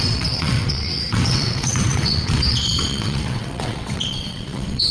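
Basketball game on a hardwood court: sneakers squeak in many short high chirps and the ball bounces in sharp thuds, over a steady low murmur of voices from the stands.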